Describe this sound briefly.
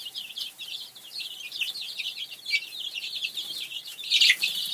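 A brooder full of young chicks peeping continuously, many high cheeps overlapping into a steady chorus.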